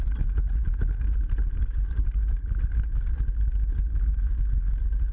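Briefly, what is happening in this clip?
Mountain bike riding noise carried through a direct-mounted GoPro: the 29er's tyres crunching over snow and leaf litter and the suspension working, heard as a loud, steady rumble with many small clicks and knocks.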